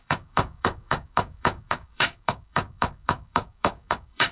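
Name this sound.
drum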